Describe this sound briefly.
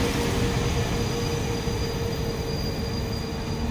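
PKP Intercity EP09 electric locomotive and its passenger coaches rolling past along a station platform.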